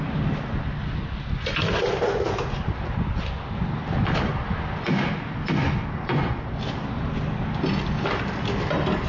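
Irregular sharp metal clanks and knocks, a dozen or so, as tools and steel parts strike a heavy truck's steel frame while a rusty rear cross member is worked loose, over a low steady rumble.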